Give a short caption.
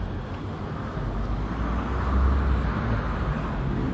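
Steady city street traffic: car and bus engines and tyres on the road.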